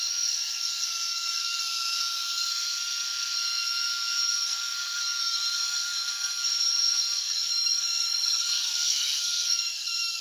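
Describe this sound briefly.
A 1970s Japanese battery-operated tin toy bus running, its small electric motor and gearing giving a steady, high-pitched whine.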